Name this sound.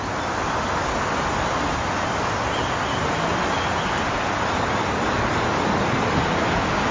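steam train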